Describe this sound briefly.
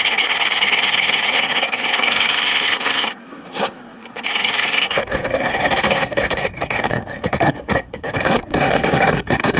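Hacksaw cutting through a nail held in pliers.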